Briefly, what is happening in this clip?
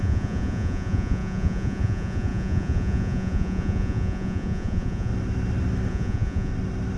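Daewoo BH117H coach's diesel engine running steadily at cruising speed with road noise, heard from inside the cabin as a constant low drone.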